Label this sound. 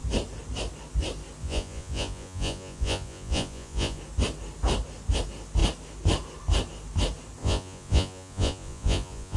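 breathing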